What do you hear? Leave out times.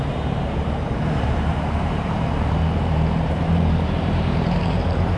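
Street traffic: motor vehicle engines running with a steady low rumble.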